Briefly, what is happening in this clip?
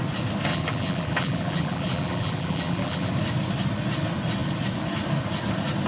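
A 10 kg gas-fired drum coffee roaster running with a steady low mechanical hum, with scattered sharp clicks throughout.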